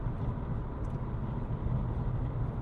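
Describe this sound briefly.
Steady low rumble of a car on the move in rain, heard inside the cabin through a dashcam's built-in microphone, with faint ticks scattered through it.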